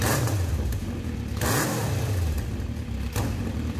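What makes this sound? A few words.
motorcycle exhaust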